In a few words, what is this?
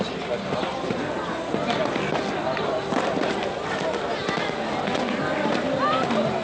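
horse hooves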